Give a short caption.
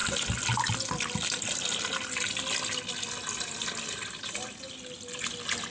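Water poured steadily from a jug into a large aluminium pot of pumpkin chunks and raw shrimp, splashing as it fills.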